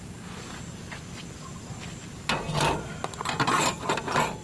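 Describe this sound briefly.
Small steel cups, a kettle and dishes being set down and shuffled on a metal slatted camp table: a quiet stretch.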